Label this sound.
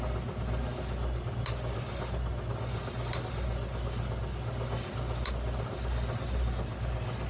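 electric motor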